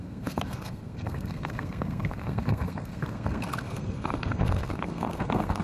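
Dehydrated meal pouch crinkling and rustling as it is handled. Irregular crackles and clicks come thicker and louder from about two seconds in.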